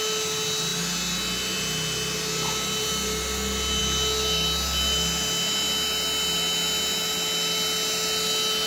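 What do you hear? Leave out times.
Ingco CVLI2001 20 V cordless handheld vacuum cleaner switched on.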